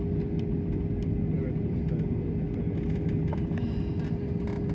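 Cabin noise inside an Airbus A320-family airliner rolling out on the runway after touchdown: a loud, steady rumble of engines and wheels with a constant hum over it.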